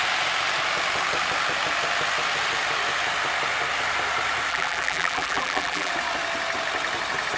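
Vintage tractor engines running with a steady, even chug as the tractors drive over soft field soil.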